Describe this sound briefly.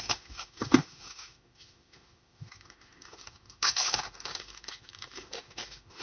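Hands handling a trading card in a clear plastic sleeve and holder: irregular bursts of plastic rustling and scraping, with a few light clicks.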